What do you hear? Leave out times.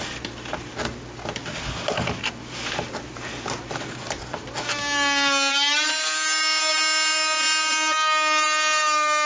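A few light knocks and handling sounds.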